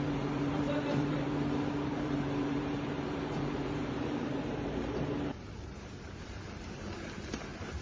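Factory machinery running with a steady low hum over a noisy hiss, which cuts off suddenly a little over halfway through and leaves a quieter background.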